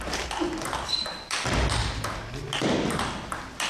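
Table tennis rally: the ball clicks rapidly back and forth off the bats and the table, with two much louder hits about a second and a half and nearly three seconds in.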